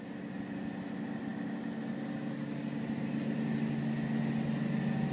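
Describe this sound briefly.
Thermo King SB-210 diesel reefer unit running just after start-up, heard from inside the trailer box.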